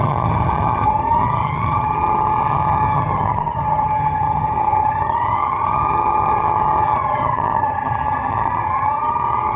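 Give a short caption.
Swiss civil-defence sirens sounding the 'general alarm' signal in a siren test.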